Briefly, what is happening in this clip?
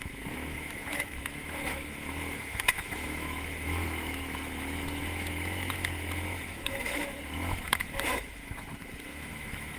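Sport ATV engine running under load as the quad is ridden along a dirt trail.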